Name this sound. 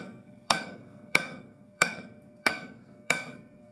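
hammer on anvil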